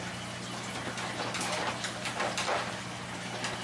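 Light handling noise of soft fuel-line tubing being threaded through a small aluminum fuel-tank breather fitting: a few faint scrapes and clicks in the middle, over a steady low hum.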